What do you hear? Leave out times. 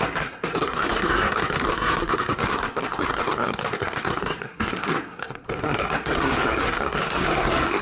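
A long string of firecrackers going off in rapid succession, a dense unbroken crackle of small bangs.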